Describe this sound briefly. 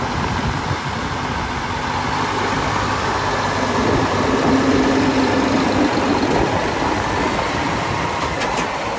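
Mack truck's diesel engine running steadily.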